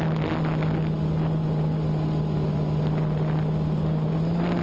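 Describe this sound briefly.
DJI Phantom quadcopter's electric motors and propellers humming steadily at close range, heard from the camera mounted on the drone, with air rushing over the microphone.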